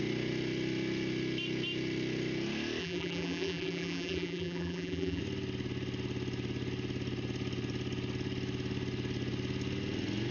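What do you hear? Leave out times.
Yamaha Drag Star V-twin engine idling steadily.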